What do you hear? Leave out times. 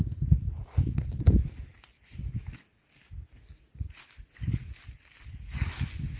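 A hand tool digging and scraping in soil among leafy vines, with scattered clicks and rustles. Several loud low rumbles come and go.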